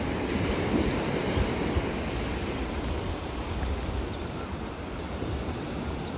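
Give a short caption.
Small Gulf surf washing up on a sandy beach, with wind gusting on the microphone.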